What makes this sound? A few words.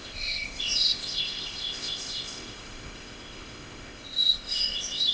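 songbird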